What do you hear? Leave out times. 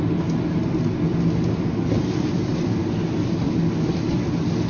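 Spatula stirring and scraping a thick mass of sticky rice, sugar and peanuts in a cast-iron skillet over a steady low hum.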